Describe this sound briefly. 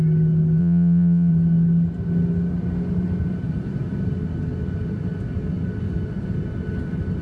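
Cabin noise of a Boeing 737-800 taxiing, heard from a window seat over the wing. There is a steady low rumble from its CFM56 engines and the wheels on the taxiway.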